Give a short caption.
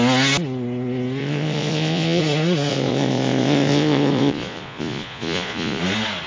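Fuel-injected 300cc two-stroke engine of a KTM 300 XC-W dirt bike being ridden hard off-road, its pitch climbing and falling back again and again as the throttle is worked.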